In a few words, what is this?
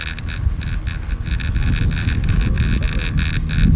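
chairlift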